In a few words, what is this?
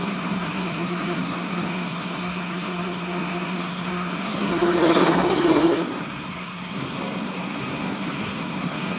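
lathe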